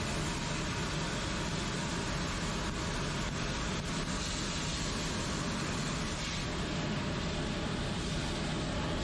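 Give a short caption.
High-pressure sewer jetter blasting water through a drain pipe: a loud, steady rush of spray over the drone of the jetter's pump.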